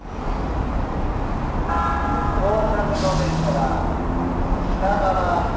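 Keikyu 1000-series electric train sounding its warning horn, a chord of steady tones lasting about a second, beginning about one and a half seconds in, over the low rumble of the approaching train. A short hiss follows right after the horn.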